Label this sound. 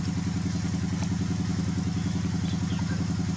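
engine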